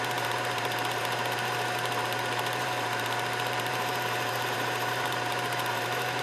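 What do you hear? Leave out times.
Film projector starting up and running.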